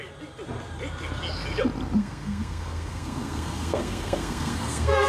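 Two short horn toots, one at the very start and another about four and a half seconds in, over a low engine rumble that swells near the end.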